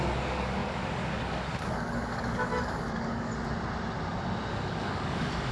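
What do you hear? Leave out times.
Road traffic noise: a steady vehicle engine hum.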